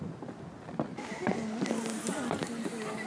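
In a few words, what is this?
footsteps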